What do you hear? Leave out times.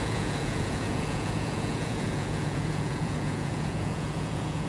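Combine harvester running steadily.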